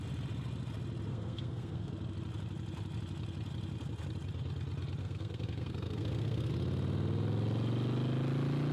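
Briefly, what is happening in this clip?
Motorcycle engine running at low speed as the bike rolls off.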